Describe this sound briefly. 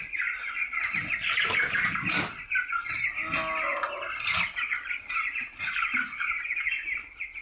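A flock of young broiler chicks peeping continuously, with a few short scraping strokes of a rake dragged through the floor litter.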